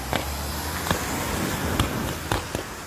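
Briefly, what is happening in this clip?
Burning lithium-ion battery pack of a personal mobility device in thermal runaway.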